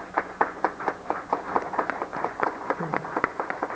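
One person clapping his hands in a quick, even run of sharp claps, about six a second.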